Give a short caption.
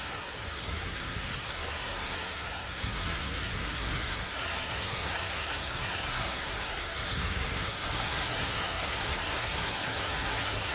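A steady hiss with a low rumble under it, slowly growing louder, and a faint steady high tone running through it.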